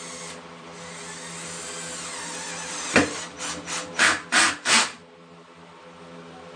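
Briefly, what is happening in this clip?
Cordless drill driving the threaded rod of a homemade plywood router lift, run in about five short trigger bursts in quick succession. Before that comes a longer spell of quieter turning as the rod is wound by hand, and a sharp click just before the bursts.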